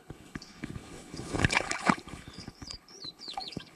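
Small splashes and sloshing of shallow river water as a hand and landing net release a trout, the loudest splashing about two seconds in. A bird sings a short chirpy phrase about three seconds in.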